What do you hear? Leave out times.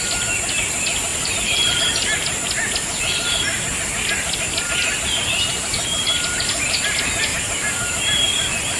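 Outdoor nature ambience of wild birds calling, with many short chirps and whistles.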